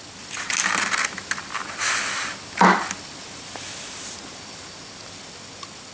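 Thin clear plastic blister tray crinkling and rattling as a chocolate lollipop is handled and set into it, then one sharp plastic click about two and a half seconds in. Two faint ticks near the end.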